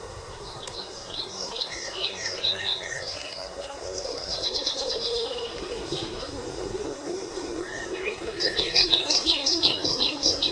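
Small songbirds singing outdoors: many quick high chirps, with a fast trill about four and a half seconds in, and the chirping grows busier near the end, over a steady low background noise.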